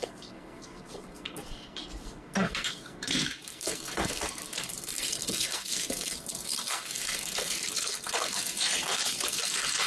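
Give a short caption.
Hands handling trading cards with plastic card sleeves and top loaders on a table.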